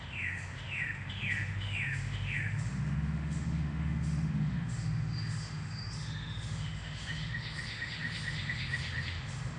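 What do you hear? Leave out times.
Woodland songbirds singing and calling.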